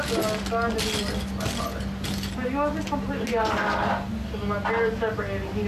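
Loose plastic Lego pieces clicking and rattling against each other as hands sift through a pile of bricks, a sharp click every half second or so. Faint indistinct speech plays in the background.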